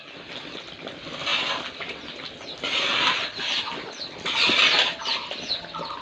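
Three short scraping strokes of a ladle in a wide metal pan of curry, then hens clucking in short repeated calls near the end.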